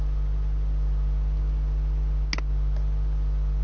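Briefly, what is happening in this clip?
Computer mouse clicks, six sharp ones at irregular intervals, over a steady low electrical hum.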